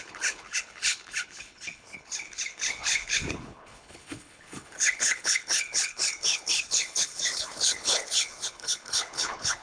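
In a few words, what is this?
masking tape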